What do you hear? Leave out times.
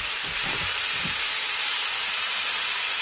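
Thin slices of meat frying on an electric tabletop hot plate: a few clicks and knocks from handling the plate and chopsticks.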